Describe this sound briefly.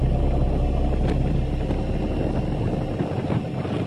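Motorcycle engine running under way, over a steady rush of wind and tyre hiss on a wet road.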